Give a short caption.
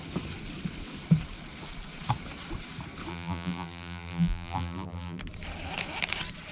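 Small clicks and knocks from handling a baitcasting reel.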